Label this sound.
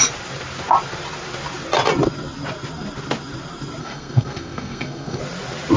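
pan lid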